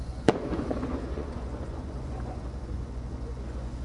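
An aerial firework shell bursting with one sharp boom about half a second in, its echo rolling away over the next second or so, over a steady low hum.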